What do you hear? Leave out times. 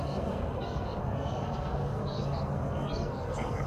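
Outdoor ambience.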